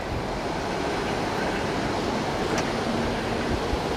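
Steady rushing noise of wind on the microphone over the low rumble of a departing passenger train.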